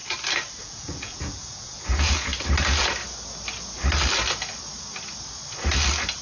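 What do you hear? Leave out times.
A new YCF Pilot 150e pit bike's single-cylinder four-stroke engine being kickstarted on its cold first start, with the battery dead. A series of kicks give short bursts of firing.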